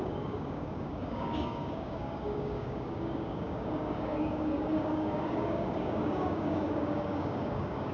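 Steady urban background noise: a continuous low rumble and hiss with no distinct events.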